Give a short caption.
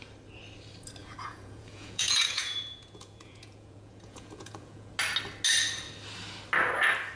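Steel spoon and glass bowls clinking and scraping as diced melon and grapes are tipped and spooned into a glass bowl of custard: a handful of separate short clatters.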